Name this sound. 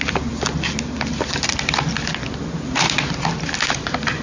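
plastic packaging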